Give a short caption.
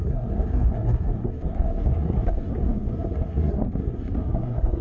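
Mountain bike riding fast down a rocky, gravelly trail: tyres crunching over stones and the bike rattling with constant small knocks, under steady wind buffeting the action-camera microphone.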